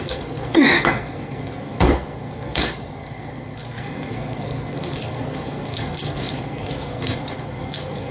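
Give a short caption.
Hands breaking apart and peeling garlic cloves on a wooden cutting board: scattered light taps and clicks.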